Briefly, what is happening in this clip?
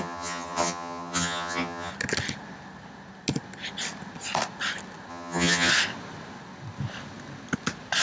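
Computer keyboard typing.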